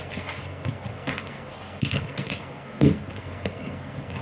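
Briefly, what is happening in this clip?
LEGO bricks and plates clicking and snapping as they are pressed onto a small wheeled chassis: a string of irregular sharp clicks.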